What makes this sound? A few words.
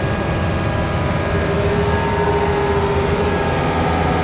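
excavator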